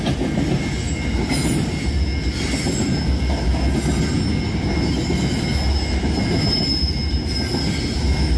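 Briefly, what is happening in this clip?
Freight train's container wagons rolling past: a steady rumble of steel wheels on rail with regular clicks over the rail joints and a high wheel squeal that swells and fades.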